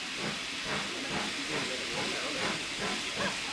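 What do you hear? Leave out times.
Steam locomotive working toward the listener: rapid, regular exhaust chuffs over a hiss of steam, growing steadily louder as it draws near.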